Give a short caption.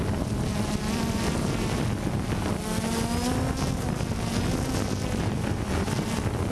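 Multirotor drone's electric motors and propellers whining, with the pitch shifting up and down as the throttle changes, over rushing air noise.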